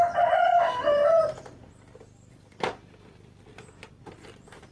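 A rooster crowing once, a loud call of about a second and a half with a short break in the middle. A single knock follows about three seconds in.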